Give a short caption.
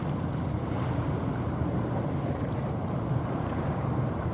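Steady low hum of a passing cargo ship mixed with water washing along its hull, under wind noise on the microphone.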